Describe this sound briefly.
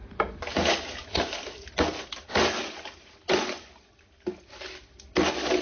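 A block of ice frozen in a cut-open plastic jug being struck with a metal tool, cracking and clattering as chunks fall into a bucket of water.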